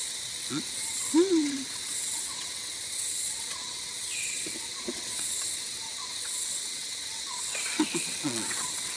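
A steady high insect drone that wavers up and down about once a second, with a short low hoot-like call about one and a half seconds in and a few brief low calls near the end.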